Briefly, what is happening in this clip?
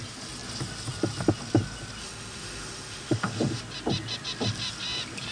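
Scattered light knocks and clicks of fishing tackle and paddle handled on a plastic kayak.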